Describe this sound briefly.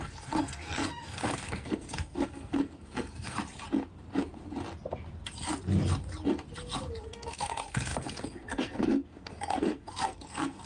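Thin, clear ice being bitten and chewed.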